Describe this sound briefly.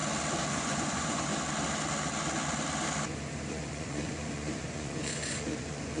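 Concrete pump and ready-mix truck running steadily while concrete is pumped through a hose. It is louder.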